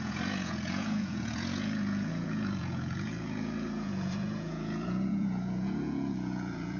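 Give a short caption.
Suzuki Samurai off-road 4x4's engine revving and labouring as it crawls over rough ground, its pitch rising and falling with the throttle.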